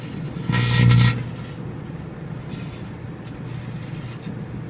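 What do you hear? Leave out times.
Microwave oven running with a steady low hum while the Intel CPU fan and its metal heatsink burn inside, broken by loud, harsh buzzing bursts of arcing.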